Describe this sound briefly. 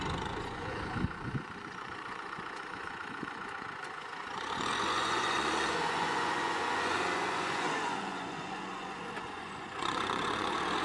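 Kubota M6040SU tractor's diesel engine running under load as it drags a rotary cultivator through wet, muddy soil.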